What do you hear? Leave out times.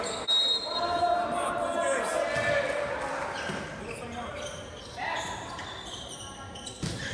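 Volleyball rally in a large gym: a couple of sharp smacks of the ball being hit, with players' shouts and calls echoing through the hall.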